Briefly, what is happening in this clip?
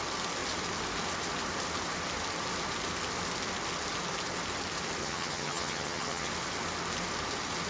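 Heavy rain falling steadily, a dense even hiss.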